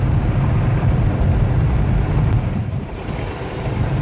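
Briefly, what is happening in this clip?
Volkswagen camper bus at highway speed, heard from inside the cab: a steady low drone of engine, road and wind noise.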